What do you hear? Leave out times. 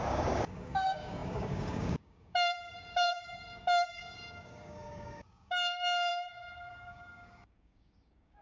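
Italian passenger trains sounding their horns as they come into stations: a string of short toots and longer blasts, some stepping between two notes. Between the horn calls the wheels of the passing trains rumble on the rails.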